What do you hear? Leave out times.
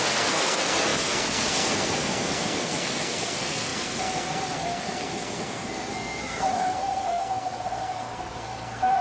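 Ocean surf: waves breaking and washing up over the sand in a steady rush that swells and falls.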